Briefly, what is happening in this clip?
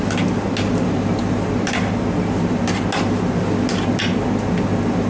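Scattered light clicks and taps of a metal spoon against a square stainless-steel ring mould and a ceramic plate as sweet potato mash is packed into the mould, over a steady low hum.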